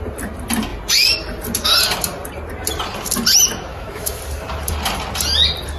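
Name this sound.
canary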